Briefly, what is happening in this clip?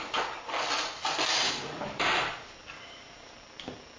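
Kitchen drawer pulled open and utensils rummaged through.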